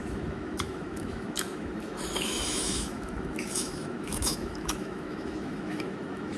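Close-up eating sounds: wet chewing and mouth smacking as a piece of beef is bitten and gnawed off the bone, with scattered sharp clicks and a short hiss a little over two seconds in.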